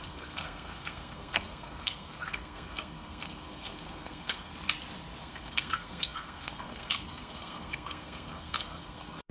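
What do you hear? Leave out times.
Close-miked, wet chewing and mouth sounds from eating saucy, chili-covered seafood: many short smacks and ticks at an uneven pace.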